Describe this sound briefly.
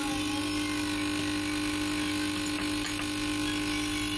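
Steady hum of several held tones, with a few light clicks and taps as a thin metal tool works on a small phone charging-port circuit board.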